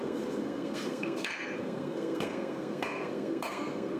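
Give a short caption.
Steady roar of a forge.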